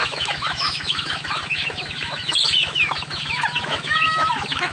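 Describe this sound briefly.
A flock of chickens clucking continuously while they feed at a pan of grain, many short calls overlapping, with a faint steady low hum underneath.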